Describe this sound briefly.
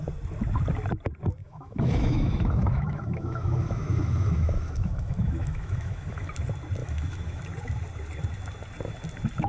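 Scuba diver's breathing heard through an underwater camera housing.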